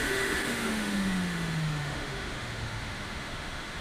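Steady whir of a small electric fan or blower. It slows over the first two seconds, its pitch falling and its level easing off.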